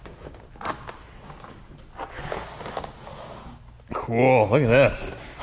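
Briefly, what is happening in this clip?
A BedRug bed liner's tailgate panel being folded down and pressed flat onto the tailgate by hand: scattered rustles, scrapes and light knocks as the mat is handled and pushed against the adhesive strips.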